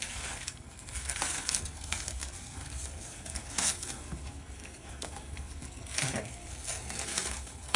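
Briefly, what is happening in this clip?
Clear plastic stretch wrap crinkling and crackling in irregular snaps as it is pulled and peeled off a 3D printer's frame.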